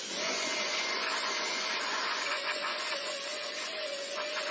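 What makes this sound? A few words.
machine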